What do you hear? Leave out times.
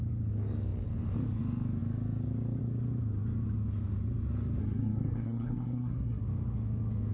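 Motorcycle engine running steadily while riding, with wind rumble on the microphone.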